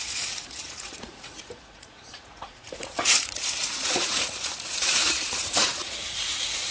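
Plastic packing wrap inside a new handbag crinkling and rustling as hands dig through it, in irregular bursts. The sharpest rustle comes about three seconds in and another near six seconds.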